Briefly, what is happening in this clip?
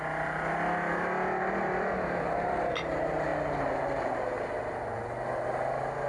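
A UAZ-469 off-roader's engine pulling hard as it drives along a muddy track and through puddles, with tyre and water splash noise.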